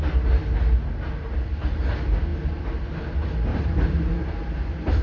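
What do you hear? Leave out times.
Electric train running on the rails: a continuous low rumble with scattered clicks from the wheels.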